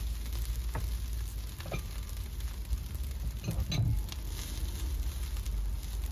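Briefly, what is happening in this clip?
Rice and vegetables sizzling on a Pit Boss portable flat-top griddle, with a metal spatula scraping and knocking on the steel plate in a few sharp strokes.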